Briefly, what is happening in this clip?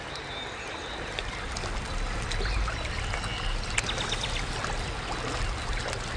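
Steady rush of running river water.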